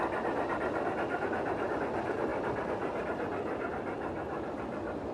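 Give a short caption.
A 1:20.3-scale model steam locomotive and its train running past: a fast, even chuffing beat with wheel noise.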